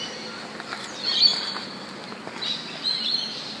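Birds chirping: two short runs of high chirps, about one and a half seconds in and again near the end, over a faint steady outdoor hiss.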